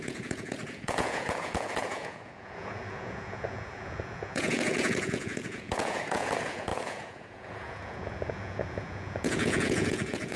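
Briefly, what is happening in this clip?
A 500-gram Academic Pyro fireworks cake firing in volleys.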